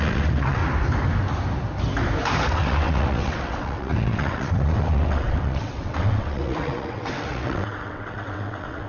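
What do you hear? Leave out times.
Table tennis rally.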